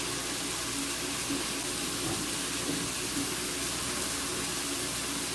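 Steady hiss of a pot of shredded chicken filling cooking on a gas stove over raised heat.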